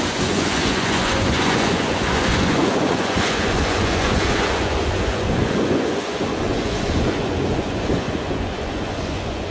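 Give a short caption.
Airbus A330-300's Rolls-Royce Trent 700 jet engines running at low power as the airliner rolls out after landing.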